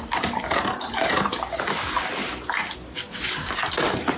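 A dog chewing a treat: faint, irregular crunches and clicks.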